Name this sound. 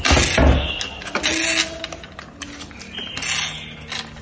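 hamster cage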